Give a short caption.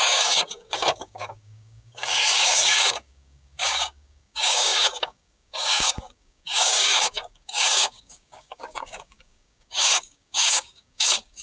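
A freshly sharpened Spyderco Shaman folding knife with a Cruwear steel blade slicing through lined notebook paper: a dozen or so hissing cuts, some long drawn slices and others short quick ones, with brief pauses between. This is a sharpness test of a toothy edge, finished on a Venev stone of about 600 grit, that bites into the paper.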